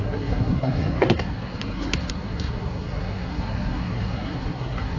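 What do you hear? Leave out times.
Fuel dispenser nozzle and filler cap being handled while refuelling a car.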